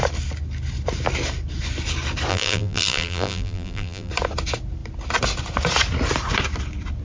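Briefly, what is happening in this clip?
Fingers handling paper envelopes, with soft rustling and a few sharp small clicks scattered through, as the legs of a metal mini brad fastener are pressed open by touch.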